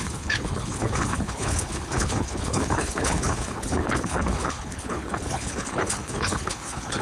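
Open livestock trailer rumbling and rattling as it is towed along a rough road, with irregular knocks and clatter from its metal panels and mesh sides.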